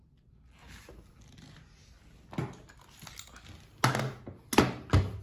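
Handling noise from the airsoft rifle on a wooden table: a few sharp knocks and clicks from about two and a half seconds in, the loudest three close together near the end.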